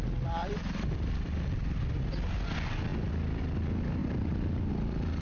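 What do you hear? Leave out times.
Motorcycle ride through traffic: loud wind rumble on the microphone over the bike's running engine and surrounding traffic.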